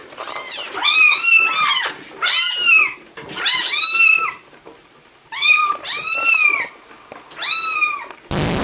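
Kittens meowing: about eight high-pitched, arching cries, some close together in quick pairs. A short burst of TV-static hiss comes near the end.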